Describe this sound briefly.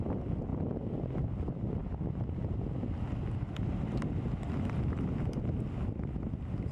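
Wind buffeting the microphone in a steady, loud rumble, over the wash of surf breaking on the beach.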